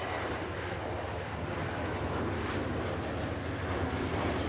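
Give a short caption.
Airbus A320-family twin-engine jet airliner on final approach.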